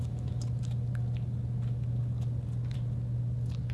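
Sticky slime giving small, irregular clicks and pops as a finger presses and kneads it, over a steady low hum.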